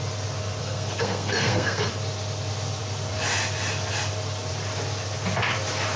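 A steady low hum with a few separate clatters and knocks of hard objects, the loudest about a second in and again near the end.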